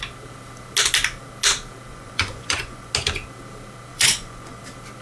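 Computer keyboard being typed on: faint, irregular keystrokes in small clusters, with one louder keystroke near the end.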